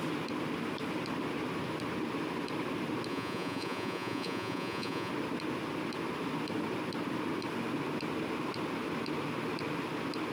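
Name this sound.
mouse click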